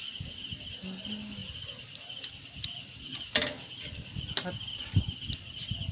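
Crickets chirping in a steady, high, pulsing trill, with a few faint clicks over it; the sound cuts off abruptly near the end.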